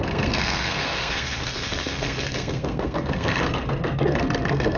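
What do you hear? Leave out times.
Blanchard's copying lathe running.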